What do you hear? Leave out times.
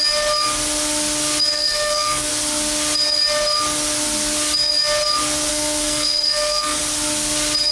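Kennametal Harvi III end mill in a DMG MORI DMU 50 machining center, high-speed milling 1018 steel at 1,000 inches per minute under coolant.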